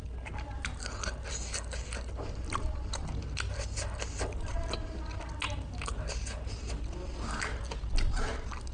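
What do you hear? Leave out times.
Close-miked chewing and crunching of spicy snack food: irregular crisp crunches and wet mouth clicks, a few louder bites standing out, over a steady low hum.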